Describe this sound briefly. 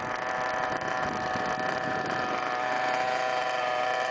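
Small two-stroke petrol engines of large-scale Baja RC buggies running together in a steady high buzz.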